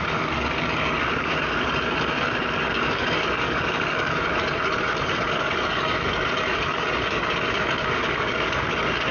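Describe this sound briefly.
Drill press motor running steadily with a sanding drum spinning in the chuck, grinding the edge of a screen-printing squeegee blade held against the fence.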